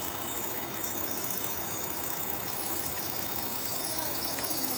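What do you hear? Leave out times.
Steady hiss of compressed air escaping from a paint spray gun and its air hose.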